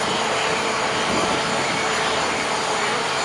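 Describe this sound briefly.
A vehicle engine running steadily, with indistinct voices in the background.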